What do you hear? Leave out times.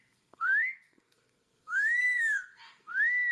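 Lilac-crowned Amazon parrot whistling.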